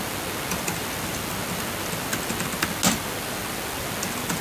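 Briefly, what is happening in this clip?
Sparse keystrokes on a computer keyboard as terminal commands are typed: faint ticks with a few sharper key taps.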